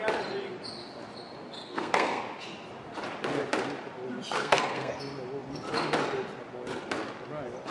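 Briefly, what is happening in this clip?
A squash rally.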